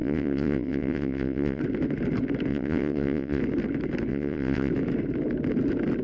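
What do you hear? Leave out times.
Mountain bike ridden over rough ground: a steady rumble of tyres and wind with a constant clatter of small rattles and knocks.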